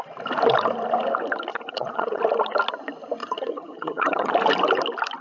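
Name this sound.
scuba bubbles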